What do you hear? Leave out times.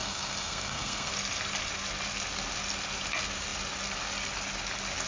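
Chicken mince and spinach paste sizzling steadily in hot oil in a nonstick pan.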